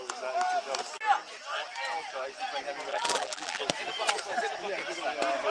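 Indistinct voices of players and onlookers calling and talking across an open rugby field, several at once and none clear. A few sharp knocks are heard in the second half.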